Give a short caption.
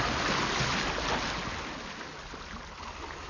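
Small sea waves washing and breaking against a rocky shore, with wind buffeting the microphone.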